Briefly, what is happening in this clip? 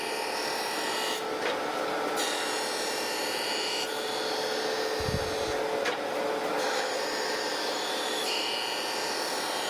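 Landis surface grinder running with a steady motor and wheel hum as its reciprocating table carries straight edge castings under the grinding wheel.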